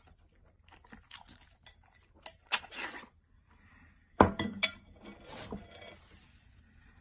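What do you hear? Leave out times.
Noodles being eaten with chopsticks from a ceramic bowl: chopsticks clicking against the bowl, with slurping and chewing.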